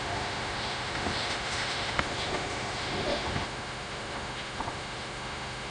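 Small birds chirping in short high calls, with indistinct voices of people in the background over a steady noise floor.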